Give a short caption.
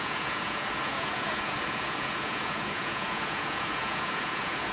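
An engine running steadily, a constant drone with a steady whine, unchanged throughout.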